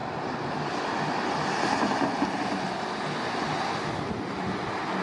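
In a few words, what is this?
rain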